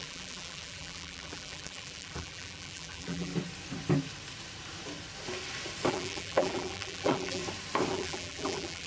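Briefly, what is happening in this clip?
Sliced onions sizzling in hot cooking oil in a non-stick pot, stirred with a spatula that scrapes and knocks against the pan.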